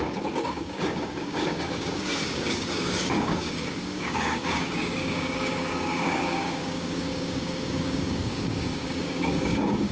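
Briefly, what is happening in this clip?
Kobelco hydraulic crawler excavator's diesel engine running under load, its note shifting in pitch as the boom and bucket work, with scattered knocks and scraping from large cut stone blocks being pushed and tipped over.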